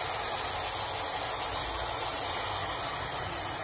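Shindaiwa LA66 180 mm cut-off saw running free with no cut: its 1150 W brushed motor and alloy blade spinning at speed in a steady hissing whir.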